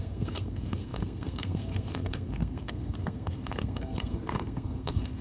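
Irregular small clicks, ticks and crinkles of a clear plastic card-sleeve binder page being handled, a metal pin fixed in it.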